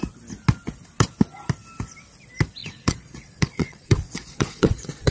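Football being juggled keepy-uppy style: a quick, irregular run of short, sharp thuds as the ball strikes the player's feet and legs.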